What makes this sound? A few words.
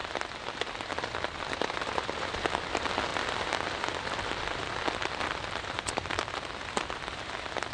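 rain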